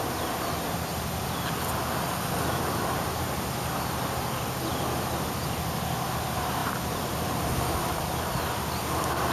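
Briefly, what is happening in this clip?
Electric RC biplane flying at a distance, its brushless motor and propeller giving a steady hum. A few faint bird chirps are heard over it.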